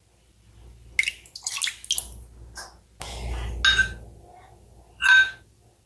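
A metal ladle clinks against a ceramic bowl twice, the louder, ringing clink about five seconds in, as chili sauce is tipped into the bowl. Soft clicks of utensil handling come before it.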